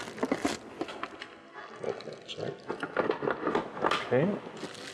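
Thin plastic bag crinkling and rustling in irregular bursts as it is handled around a stand mixer's bowl.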